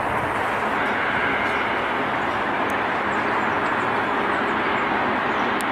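Steady distant roar of an Airbus A380's jet engines on final approach, holding an even level.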